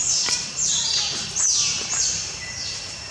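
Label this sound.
animal chirps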